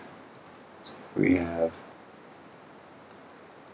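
Computer mouse button clicking a handful of times, short sharp clicks spread out with uneven gaps, the first one the loudest, as the mouse is used to hand-draw with an on-screen drawing tool.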